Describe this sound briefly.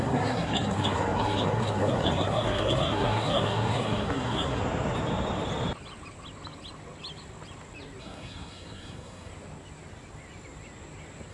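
Many birds calling at once, a dense chatter of short calls.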